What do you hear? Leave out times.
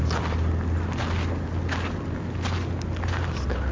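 Footsteps of someone walking on a garden path, irregular short steps over a steady low hum.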